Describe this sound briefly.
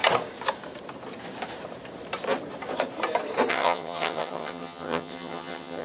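Irregular clicks, knocks and rattles of hands pulling ribbon cables and handling parts inside an old desktop computer's metal case.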